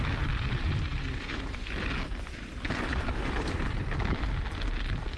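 Wind buffeting an action camera's microphone on a mountain bike ride downhill, a steady low rumble, with knobby tyres rolling and crunching over a loose gravel trail.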